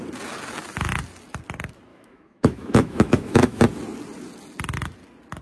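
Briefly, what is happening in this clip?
Fireworks going off overhead.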